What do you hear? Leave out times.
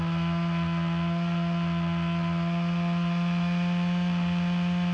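Ultra Stick RC airplane's motor and propeller running steadily in flight, a loud, even buzz heard close-up from a camera on board, with a low rumble of air underneath.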